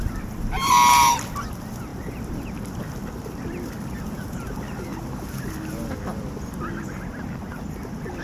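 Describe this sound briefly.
Canada geese honking.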